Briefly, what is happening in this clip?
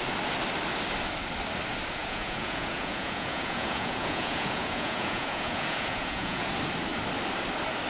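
Sea surf washing onto the shore, a continuous rush that swells and eases, with wind blowing on the microphone.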